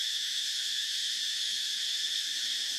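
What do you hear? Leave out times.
Insects singing in a steady, loud, high-pitched chorus that holds unchanged throughout.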